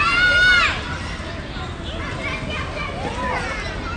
Praça da Jaqueira - Jaqueira, Recife - PE, Brasil - Playground